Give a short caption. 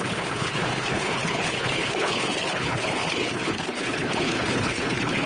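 Heavy wind-driven rain and hail pelting a vehicle, heard from inside the cab as a loud, steady rushing drumming.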